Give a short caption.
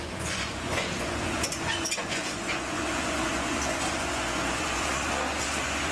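Diesel engines running steadily as traffic passes close by.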